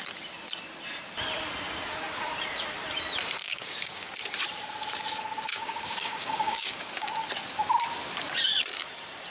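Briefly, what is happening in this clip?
Irregular sharp clicks and crackles of hands snapping dry cinnamon bark and tearing green leaves into a clay pot of onions and chillies. A steady high drone of insects runs underneath.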